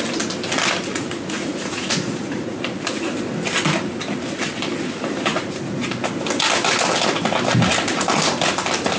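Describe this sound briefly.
Crinkling and rustling of small plastic and foil packets being handled, with many small clicks.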